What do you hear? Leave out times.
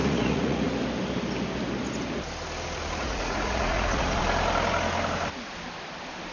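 Road vehicle and traffic noise.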